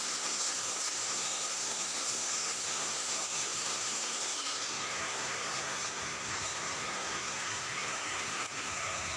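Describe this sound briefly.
Heavy rain pouring down: a steady, loud hiss.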